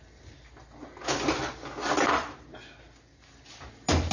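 Metal slotted spoon stirring fusilli in a frying pan, with two bouts of scraping about a second and two seconds in. Near the end comes a short clatter with a low knock.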